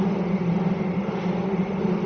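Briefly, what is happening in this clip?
Copenhagen Metro train running at speed through a tunnel, heard from inside the car.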